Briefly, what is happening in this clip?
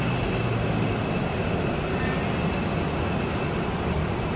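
Busan Metro 1000-series subway car with Toshiba permanent-magnet synchronous traction motors, heard from inside while braking to a stop.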